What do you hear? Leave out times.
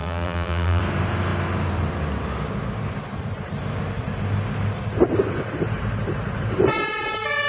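Mercedes fire engine's diesel engine running as it pulls out.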